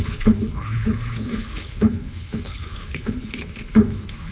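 Knife cutting raw armadillo meat on a plastic cutting board: soft slicing and handling noises with a few sharper taps of the blade or meat on the board.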